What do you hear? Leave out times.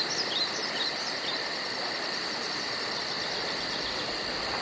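Steady insect chorus, a high pulsing trill over a constant thin whine.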